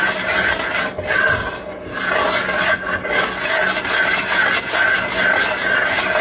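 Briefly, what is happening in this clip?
A spoon scraping and stirring thick, hot date-roll candy around a stainless steel pot, folding in chopped dates and candied cherries. The scraping goes in repeated strokes.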